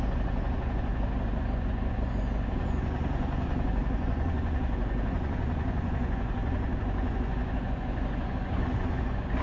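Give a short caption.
Farm machinery engines running steadily.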